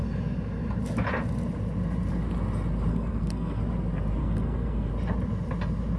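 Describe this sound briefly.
JCB backhoe loader's diesel engine running steadily under load as the backhoe bucket drags and levels loose soil, with scattered sharp knocks from the bucket and arm.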